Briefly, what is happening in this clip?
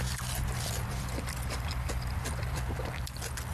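Close-up mouth sounds of a person eating sausage and fresh lettuce: wet chewing with many sharp crisp crunches and clicks.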